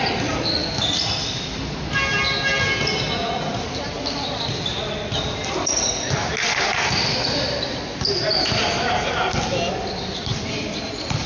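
A basketball being dribbled and bouncing on an indoor court, with several sharp knocks about halfway through, in a large echoing hall with players' voices in the background.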